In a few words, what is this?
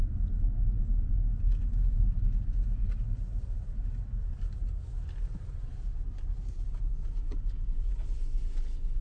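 car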